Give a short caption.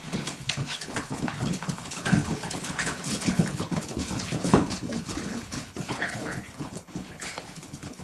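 A litter of border collie puppies whimpering.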